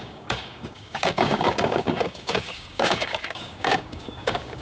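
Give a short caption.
Hollow plastic jumbo building blocks clacking and knocking as they are set and pressed onto a block wall, in irregular sharp hits.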